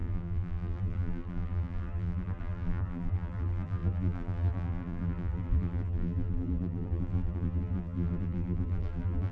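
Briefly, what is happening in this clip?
Trail motorcycle ridden steadily along a rough dirt lane, the engine's low rumble mixed with wind buffeting the microphone.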